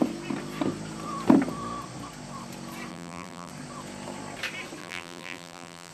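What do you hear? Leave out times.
Pieces of raw cauliflower and vegetables being handled in a metal pot and pressed by hand into large glass jars: scattered knocks, rustles and light clinks.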